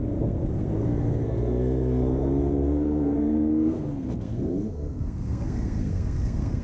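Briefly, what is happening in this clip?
KTM SX-F 250's single-cylinder four-stroke motocross engine being ridden hard: the note climbs and falls again and again as the rider opens the throttle, shifts and rolls off, with a few brief dips where the throttle is shut.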